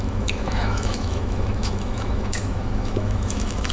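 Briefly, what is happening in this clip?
A person chewing and smacking while eating fried fish and rice with her fingers, with scattered sharp clicks and crunches throughout.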